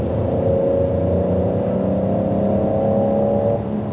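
Peugeot 5008's 1.2-litre three-cylinder petrol engine accelerating under throttle in sport mode, heard inside the cabin: a steady engine note that rises slowly in pitch and stops rising near the end. The driver takes the sound to include engine noise added through the car's speakers.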